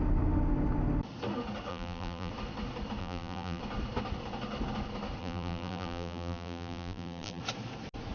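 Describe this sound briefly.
Daihatsu Hijet kei mini truck engine running on the road, backfiring.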